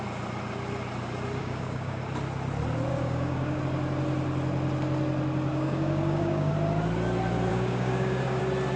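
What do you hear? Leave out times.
Deutz-Fahr Agroplus 90 F tractor's diesel engine running steadily under load while skidding a log.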